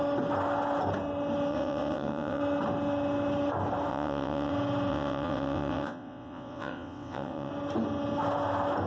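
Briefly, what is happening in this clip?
Three-axis CNC pipe bending machine working through a bending cycle on copper tube: a steady hum from the running machine.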